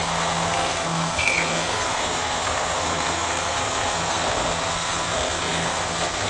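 Water falling steadily down a fiberglass three-cascade waterfall and splashing into its pool, a loud, even rush. A brief high chirp sounds about a second in.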